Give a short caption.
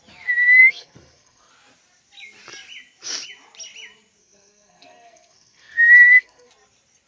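Alexandrine parakeet whistling.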